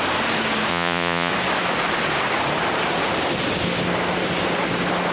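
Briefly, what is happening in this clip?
Riding motorcycle: wind rushing over the microphone fills the sound, with the engine's hum underneath.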